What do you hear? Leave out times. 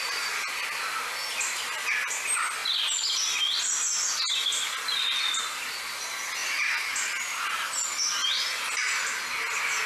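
Birds chirping and calling in short, quick phrases over a steady high hiss of background noise.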